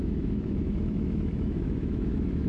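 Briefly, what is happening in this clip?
Kawasaki Ninja ZX-10R's inline-four engine running steadily.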